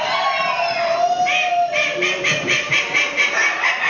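Bantam chickens in show pens: a long rooster crow through the first two seconds, then a rapid run of clucks, about four or five a second, over the overlapping calls of many other birds.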